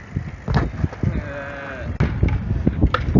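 Stunt scooter rolling on skatepark concrete, with scattered knocks and clacks from the wheels and deck. Voices call out in the background, most clearly near the end.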